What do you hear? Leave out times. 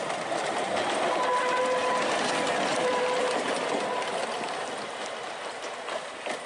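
Narrow-gauge tower wagon rolling past on the rails.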